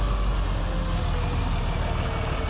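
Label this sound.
truck engine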